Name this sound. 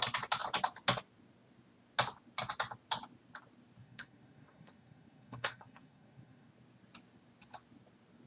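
keyboard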